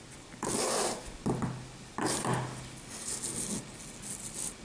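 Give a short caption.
Kinetic sand being rubbed, scraped and pressed by hand, with plastic castle moulds scraping and knocking lightly on the tabletop. The strokes are irregular: short scrapes and clicks come and go with small pauses between them.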